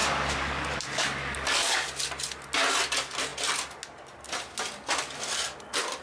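Burning charcoal in a kamado grill's firebox crackling and popping, with irregular sharp clicks and knocks, over a steady low hum that dies away about three seconds in.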